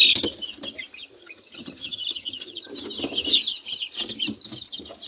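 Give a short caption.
A crowded flock of young Fayoumi chickens clucking and peeping without a break, high short calls overlapping throughout, with scattered short taps among them.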